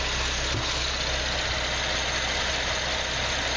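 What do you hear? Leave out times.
2012 Cadillac SRX's GM 3.6-litre direct-injection V6 idling steadily while warming up after a cold start, heard close up in the engine bay.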